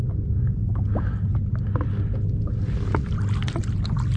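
Light scattered clicks and taps of hands handling a small caught fish and the fishing line while unhooking it, over a steady low hum.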